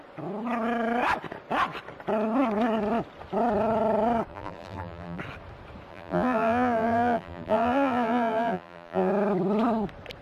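A dog giving six long, drawn-out barks, each close to a second long with a wavering pitch, separated by short pauses.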